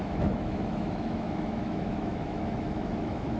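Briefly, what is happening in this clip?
SMRT C151 train standing at a station, its onboard equipment humming steadily.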